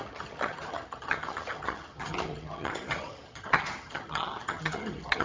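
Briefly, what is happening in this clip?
Table tennis balls clicking off paddles and the table in a multiball drill: a rapid, steady stream of sharp plastic ball impacts, a ball fed and hit back over and over.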